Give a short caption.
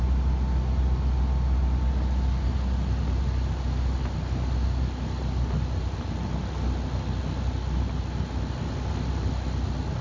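Cabin noise of a light aircraft in flight with its doors off: a loud, steady engine drone with wind rushing through the open cabin.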